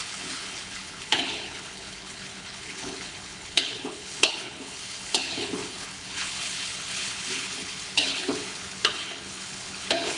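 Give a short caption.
Metal spatula scraping and knocking against an aluminium wok in irregular strokes as fried rice is stir-fried, over a steady sizzle.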